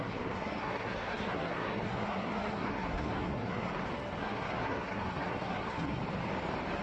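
Dense barrage of temple-festival firecrackers exploding in rapid succession, the blasts running together into one steady, loud rumble with a crackling texture.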